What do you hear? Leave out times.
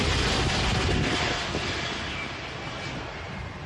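Boeing 777F cargo jet passing low and landing, its twin GE90 turbofan engines whining loudly.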